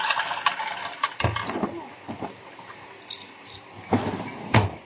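Rattling and clicking of small hard objects being handled for about a second and a half. Scattered clicks follow, then two sharp knocks near the end.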